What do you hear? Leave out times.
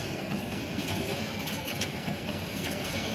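Tista Express intercity passenger coaches rolling past at close range.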